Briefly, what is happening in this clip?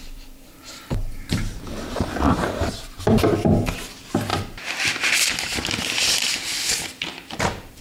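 Cardboard packaging being handled.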